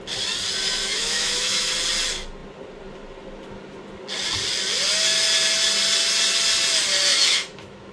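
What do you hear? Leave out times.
Cordless drill/driver driving small screws, running in five separate bursts of motor whine with pauses between them; the pitch rises as each burst starts and falls through the last, longest one.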